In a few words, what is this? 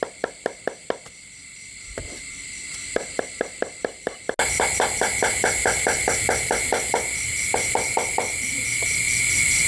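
cleaver chopping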